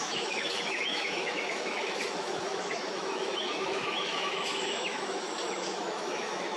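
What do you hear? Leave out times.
Tropical forest ambience: a steady insect chorus with thin high whining tones, and bird calls that come and go.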